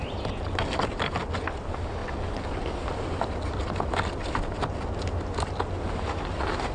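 Stones clacking and knocking against each other as they are handled and set in a dry stone wall: irregular sharp clacks, several in quick clusters.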